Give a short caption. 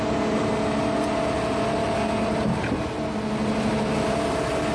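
Heavy engines of a transit mixer truck and a KCP KTP 2210 stationary concrete pump running steadily while concrete is fed into the pump's hopper.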